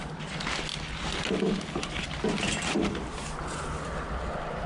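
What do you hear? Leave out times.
Grapevine shoots and leaves rustling and snapping as they are handled, with scattered sharp clicks from hand pruning shears.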